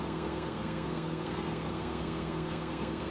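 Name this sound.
motorboat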